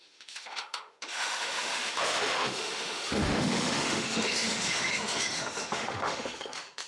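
A bathtub crashing through a collapsing floor and ceiling. A rush of breaking begins about half a second in and builds to a loud burst. The heaviest impact, with a deep boom, comes about three seconds in. Falling plaster, debris and water then clatter for a few seconds and die away near the end.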